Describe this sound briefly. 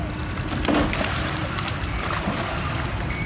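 A small child splashing and paddling in a swimming pool: water sloshing and splashing in irregular bursts over a steady low rumble.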